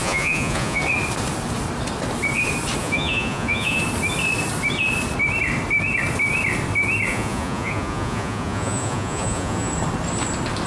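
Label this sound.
bird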